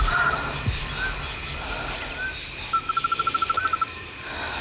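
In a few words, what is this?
cricket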